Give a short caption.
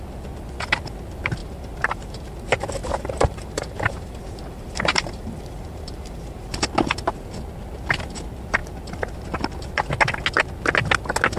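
Wooden jigsaw puzzle pieces clicking and tapping as they are picked up, sorted and set down on a cork board, in faint, irregular clicks.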